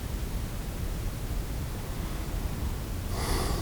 Soundscapes > Indoors
The sound of a man breathing while deep sleeping in REM phase.
breathing, sleep, sleeping